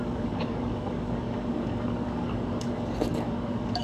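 A person eating ramen noodles: wet slurping, with a few sharp clicks of chopsticks against the bowl, over a steady low hum.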